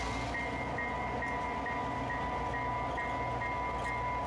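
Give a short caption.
Diesel locomotives running as a short train with a caboose pulls slowly away, wheels clicking over the rail joints.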